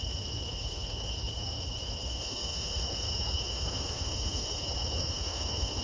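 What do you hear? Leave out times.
A steady chorus of crickets and other night insects, buzzing at several high pitches at once on a summer night.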